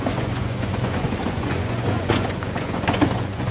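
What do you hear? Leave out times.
Water spraying and splashing with irregular sharp knocks on the wooden deck of a pole-and-line tuna fishing dhoni.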